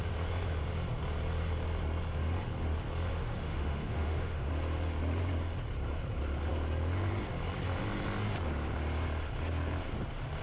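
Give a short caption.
Motorcycle engine running under way, a steady low rumble with a constant rushing noise over it.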